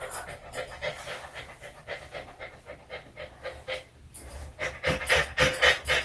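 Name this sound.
dog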